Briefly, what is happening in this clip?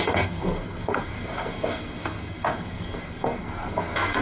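Wooden spatula stirring and scraping thick rava kichadi around a nonstick pan, folding in a spoonful of ghee. The scrapes and light knocks come irregularly.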